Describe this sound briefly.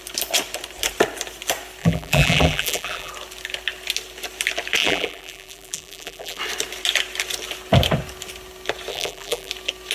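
Scissors cutting and prying at hard plastic packaging: scattered clicks and cracks of plastic.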